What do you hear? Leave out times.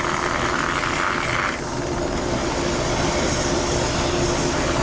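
Power sanding a turned Ashe juniper vase on a running lathe: a drill-driven sanding disc whirs and hisses against the spinning wood over the steady hum of the machines.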